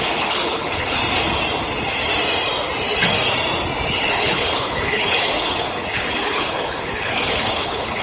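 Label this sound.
freight train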